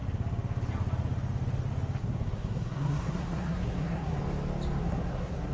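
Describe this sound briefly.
A motor vehicle engine running close by with a steady low hum.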